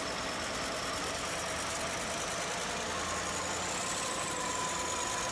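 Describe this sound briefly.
Off-road vehicle engine running steadily.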